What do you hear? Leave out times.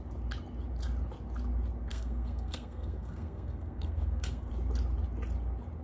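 Close-up chewing and wet mouth sounds of someone eating mutton curry and rice by hand, with many sharp lip smacks and clicks scattered throughout. A low steady hum runs underneath.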